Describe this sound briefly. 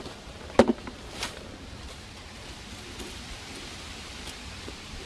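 Scattered knocks and scrapes over a steady hiss while working the freshly dug hole.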